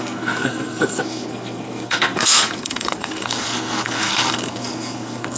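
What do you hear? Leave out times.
A man chewing a bite of food that is too hot, huffing out through pursed lips to cool it.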